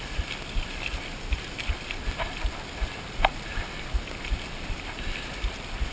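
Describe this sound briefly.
Mountain bike rolling over a gravel dirt road, picked up through a camera mounted on the handlebar: a fairly quiet, uneven run of low bumps and knocks from the tyres and frame, with a few sharp clicks along the way.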